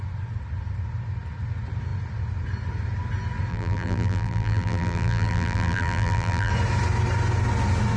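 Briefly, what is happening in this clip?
CN freight train passing.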